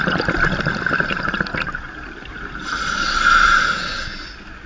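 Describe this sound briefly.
Scuba diver breathing through a regulator, heard inside a GoPro underwater housing: a short hiss on each inhalation.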